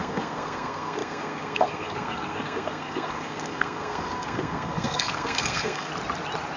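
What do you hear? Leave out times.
Water lapping around a small aluminium fishing boat while a hooked catfish is played on a rod.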